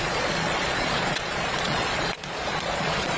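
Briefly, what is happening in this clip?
Steady rush of a flowing river, with a wood fire crackling and giving a few sharp pops.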